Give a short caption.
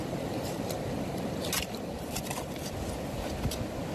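Metal shovel digging into loose river gravel and cobble, scraping through the gravel with sharp clinks and knocks as the blade strikes stones, several times. A steady low rushing sound runs underneath.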